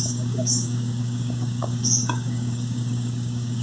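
Sparton Equasonne console radio humming steadily while its dial is tuned between stations, with faint crackle. A few short high chirps come through over the hum.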